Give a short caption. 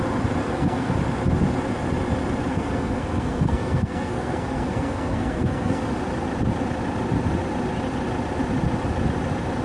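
Steady outdoor rumble with wind buffeting the microphone in irregular low thumps.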